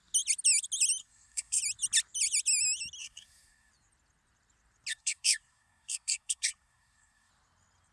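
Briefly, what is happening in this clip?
Common linnets calling.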